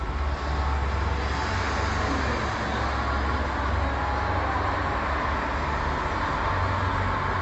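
Road traffic on the street: vehicles driving past, a steady rushing noise over a low rumble that swells a little about half a second in.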